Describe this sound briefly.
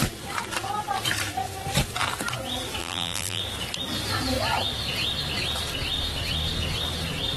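A hand digging tool chopping into garden soil.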